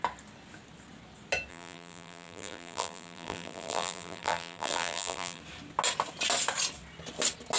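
Metal spoon clinking and scraping on a stainless-steel plate as cut red chillies are pushed off it into a bowl of ground spice mix. A few scattered clinks at first, then a quicker run of sharp clinks in the second half.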